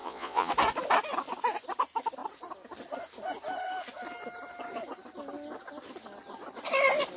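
A flock of chickens clucking, many short clucks overlapping, then several drawn-out, steady-pitched calls about halfway through and a louder call near the end.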